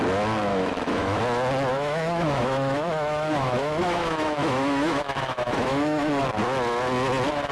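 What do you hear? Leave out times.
Dirt bike engine heard from the rider's onboard camera, revving up and falling away again and again as the bike accelerates, shifts and backs off around a motocross track, over a steady rushing noise.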